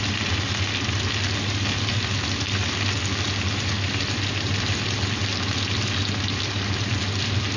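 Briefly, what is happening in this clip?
Fried potatoes with mushrooms and bacon sizzling steadily in hot oil in a frying pan, over a low steady hum.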